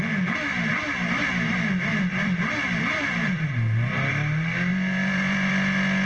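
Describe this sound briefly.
Hill-climb race prototype engine. It is first heard accelerating hard past from the roadside, its pitch climbing through several quick upshifts.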